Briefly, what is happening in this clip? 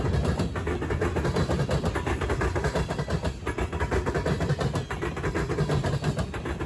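Mixed freight train cars rolling past close by at speed: steel wheels rumbling and clicking over the rails.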